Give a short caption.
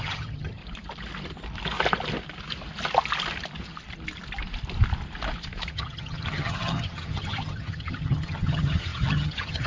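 Shallow muddy water sloshing, splashing and trickling as hands and a woven basket work through a mud pool and catfish thrash in the shallows, with many short irregular splashes and dull thuds.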